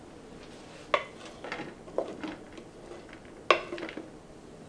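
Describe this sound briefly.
Serving utensils clinking and scraping against plates and a serving platter as food is dished out.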